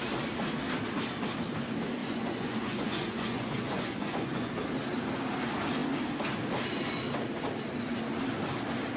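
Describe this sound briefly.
JR Kyushu 783 series limited express electric train standing at the platform with its onboard equipment running steadily.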